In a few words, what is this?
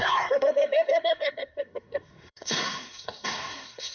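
cat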